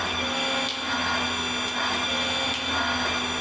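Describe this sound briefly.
Hydraulic pump running steadily with a hum, driving a square drive hydraulic torque wrench through its cycles.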